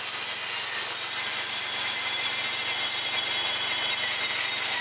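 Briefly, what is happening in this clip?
Logosol band sawmill running steadily on its engine while its band blade cuts points on square larch fence posts pushed through by hand. The cutting note shifts now and then as the wood is fed into the blade.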